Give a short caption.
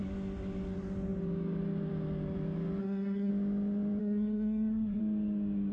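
Honda CBR600RR's 600cc inline-four engine at a steady cruise with wind rush.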